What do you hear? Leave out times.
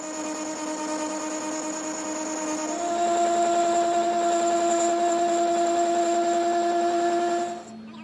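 Metal lathe running as it turns a steel ring, a steady machine whine with several pitches.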